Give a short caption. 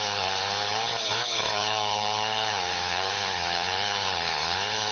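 Stihl 070 two-stroke chainsaw running at full throttle while ripping lengthwise through a large log. The engine pitch sags under the load of the cut and recovers again and again.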